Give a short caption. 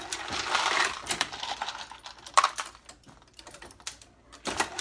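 Brass 9mm cases clinking and clattering as they tumble through a Hornady case feeder and a Hornady Lock-N-Load AP progressive reloading press being cycled by hand.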